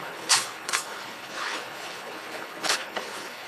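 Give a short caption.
Chef's knife cutting through a kabocha pumpkin on a wooden cutting board.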